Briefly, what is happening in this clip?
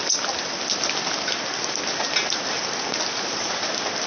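Soft steady hiss of light rain.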